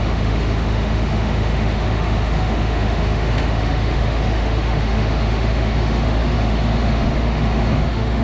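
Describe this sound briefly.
Caterpillar 140H motor grader's diesel engine running steadily under load as the grader works close by, levelling a gravel sub base with its blade.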